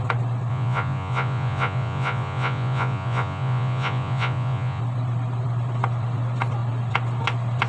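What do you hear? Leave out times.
A kitchen knife slicing bottle gourd.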